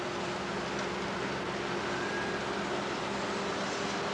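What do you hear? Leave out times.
Steady outdoor rush of wind and ocean surf, with a low steady hum underneath.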